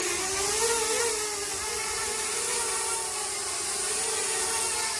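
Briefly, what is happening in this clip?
Six small electric motors and 4-inch propellers of a 1:30 scale RC tilt-rotor eVTOL model hovering, a steady propeller whine whose pitch wavers up and down as the flight controller varies the motor speeds.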